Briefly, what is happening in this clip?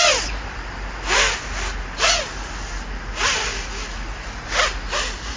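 Diatone GT-M515 5-inch racing quadcopter with three-blade propellers flying, its motors and props giving a series of brief, sharp whooshes as it punches the throttle and passes.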